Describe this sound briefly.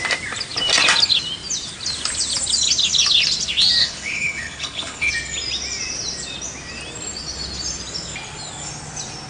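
Songbirds chirping and singing continuously, with a few sharp clinks of cookware.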